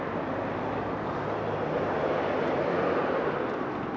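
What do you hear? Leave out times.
City street ambience.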